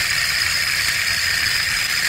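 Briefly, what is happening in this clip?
Alpha-type walking-beam Stirling engine running at speed, a faint steady whir and hiss with a thin high whine, as it spins its small side-mounted DC generator with no load.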